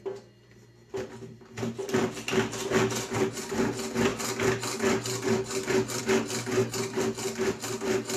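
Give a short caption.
Hand-pull cord mini chopper chopping peeled garlic cloves: rapid, repeated pulls of the cord spin the blades with a steady whirring rattle of the garlic in the bowl.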